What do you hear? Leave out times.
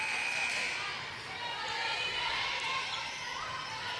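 Volleyball gym ambience between rallies: players' voices and calls.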